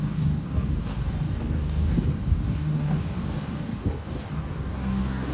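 Outboard motor running steadily as the boat moves along, its note shifting a little about four and a half seconds in, with wind buffeting the microphone.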